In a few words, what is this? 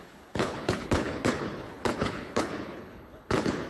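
bangs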